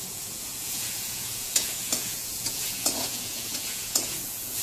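Chopped capsicum, green chilli and onion sizzling steadily in oil in a metal kadai, with a metal spatula stirring and scraping against the pan, giving sharp clicks and scrapes several times from about one and a half seconds in.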